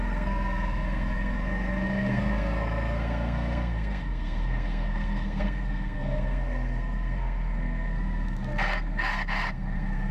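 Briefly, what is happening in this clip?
Motorcycle engine heard from the onboard camera, its pitch rising and falling repeatedly as the bike accelerates out of bends and backs off into them, over steady riding-wind noise.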